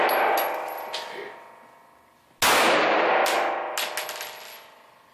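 Semi-automatic pistol shots echoing in an indoor range: it opens on the long ring-down of a shot fired just before, and a second shot comes about two and a half seconds in and fades the same way. Light metallic tinkles after each shot are spent brass casings landing.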